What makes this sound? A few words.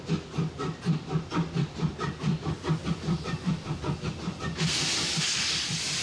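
steam locomotive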